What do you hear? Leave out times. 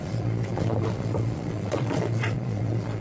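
Hands handling a stack of cards and booklets in a white cardboard box insert: scattered light taps and paper rustles, over a steady low hum.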